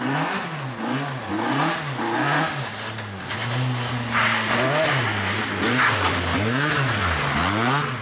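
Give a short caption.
Renault Clio R3 rally cars' naturally aspirated 2.0-litre four-cylinder engines at full throttle, revving up and dropping back again and again through quick gear shifts.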